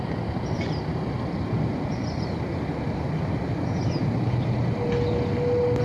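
Distant, steady low rumble of a McDonnell Douglas MD-11F trijet freighter passing high overhead. Short descending bird chirps repeat about every second and a half, and a brief steady tone sounds near the end.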